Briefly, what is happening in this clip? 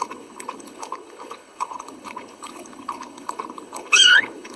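Mother dog lapping milk from a plastic tub, a quick, even run of wet laps.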